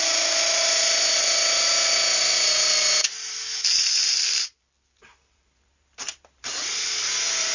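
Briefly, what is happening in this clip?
A cordless drill spins an inside PVC pipe cutter within a 2-inch PVC drain pipe, cutting the pipe down from the inside.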